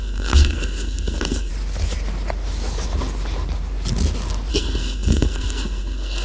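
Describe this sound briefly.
Hands handling a leather case, with rustling and a scattering of sharp clicks as its strap press-stud snaps are pulled open.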